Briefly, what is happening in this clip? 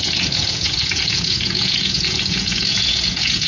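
Masala-coated whole fish shallow-frying in hot oil in a pan: a steady, dense sizzle and crackle.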